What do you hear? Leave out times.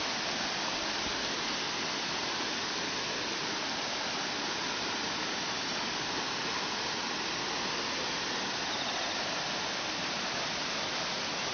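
Creek floodwater rushing and churning through trees, over a path and past fence posts, a steady dense rush of turbulent water.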